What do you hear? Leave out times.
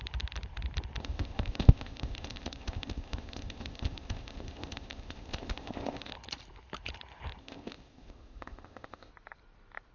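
Rubbing, rustling and rapid clicking from a camera worn by a goat as it moves and grazes through tall grass and brush.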